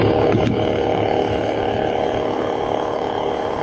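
Small boat engine running steadily under way: an even, many-toned hum. Two short knocks come just after half a second in.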